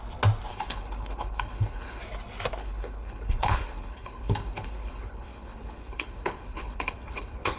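Scattered clicks and knocks of plastic and metal from a Lenovo ThinkPad T430 laptop's opened chassis and palmrest being handled, with one louder knock about three seconds in and a few more clicks near the end as the laptop is tipped over.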